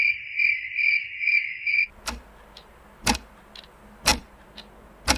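Crickets chirping in a steady pulsing trill, about three chirps a second, that cuts off about one and a half seconds in. Then a clock ticking, a louder tick each second with fainter ticks in between.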